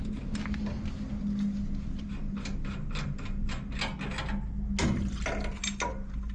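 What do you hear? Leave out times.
Clicks and knocks of brass and copper fittings being worked loose at a combi boiler's cold-water inlet.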